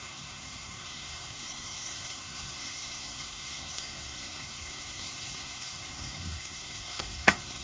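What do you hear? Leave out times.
Onions frying in hot oil in a kazan, a steady sizzle.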